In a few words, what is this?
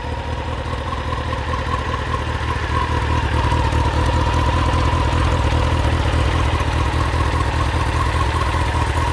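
motorcycle engine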